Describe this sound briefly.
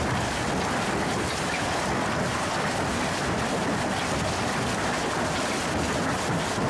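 Hail and heavy rain pelting down on a lawn: a dense, steady hiss and clatter that keeps up without a break.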